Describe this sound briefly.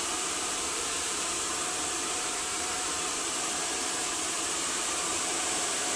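Handheld hair dryer running steadily: a continuous rush of blown air over a steady motor whine.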